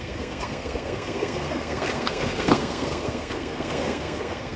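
Sea water lapping and sloshing against breakwater rocks, with wind noise on the microphone. A single brief, sharper sound stands out a little past halfway.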